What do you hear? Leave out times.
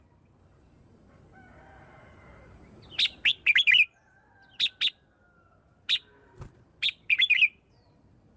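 Red-whiskered bulbul calling.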